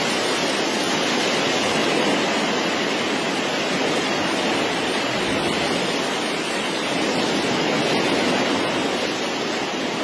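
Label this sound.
sea water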